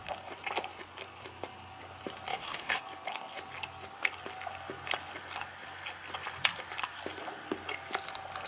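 A person chewing a mouthful of liver in sour cream with mashed potatoes, close to the microphone, with many short mouth clicks at irregular intervals.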